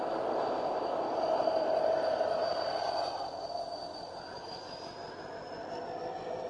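Train rolling along the track: a steady rumble of the cars with a thin high whine above it, the rumble easing off about halfway through.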